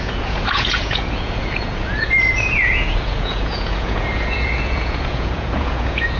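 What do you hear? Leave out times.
Birds singing in short chirps and trills over faint outdoor background.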